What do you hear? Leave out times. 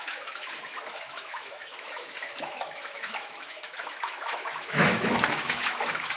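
Water splashing and trickling in a shallow catfish pond as it is refilled with fresh water and drains out through its pipe.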